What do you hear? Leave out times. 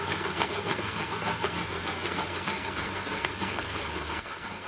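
Garlic cloves grated on a metal box grater.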